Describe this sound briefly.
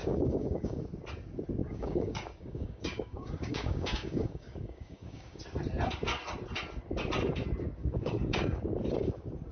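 A spanner clicking and scraping on the nut of a cam lock through a galvanised sheet-steel meter box door, with the thin door knocking and rattling as it is handled.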